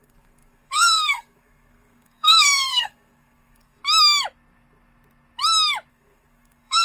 Sound effects > Animals
ANMLCat-Blue Snowball Microphone, CU Kitten, Meow Nicholas Judy TDC
A kitten meowing.